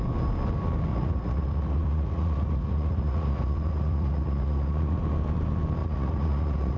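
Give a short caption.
DJI Phantom quadcopter's motors and propellers in flight, heard from the camera mounted on it: a loud, steady drone with a constant whine.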